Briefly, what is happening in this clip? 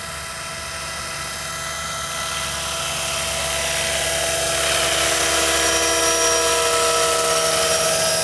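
Scale radio-controlled AS350 model helicopter in flight: a steady high whine with rotor noise.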